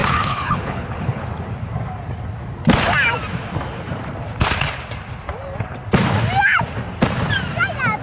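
Aerial fireworks bursting overhead: about half a dozen sharp bangs, a second or two apart, with two in quick succession around the middle. Spectators' voices call out between the bursts.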